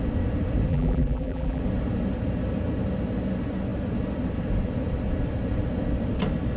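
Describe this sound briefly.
Weil-McLain CGi gas boiler starting up on a call for heat. A few sharp clicks come first.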